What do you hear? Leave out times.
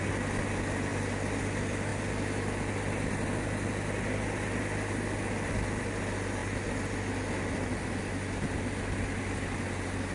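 BMW R1200 RT's flat-twin boxer engine running steadily at motorway cruising speed, with a constant rush of wind and road noise.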